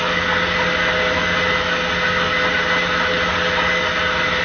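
The open-channel flume's water pumps running: a steady mechanical hum with several constant tones over an even hiss.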